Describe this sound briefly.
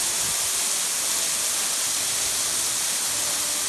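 Rushing water: a shallow stream running over pebbles.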